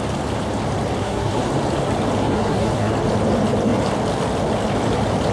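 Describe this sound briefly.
Water rushing and trickling steadily along the wooden hull of a steam launch under way, with a faint steady hum underneath.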